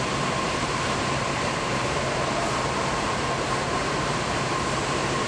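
Steady, unchanging machine noise with a constant high-pitched whine over a low hum.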